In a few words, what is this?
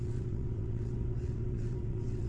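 safety razor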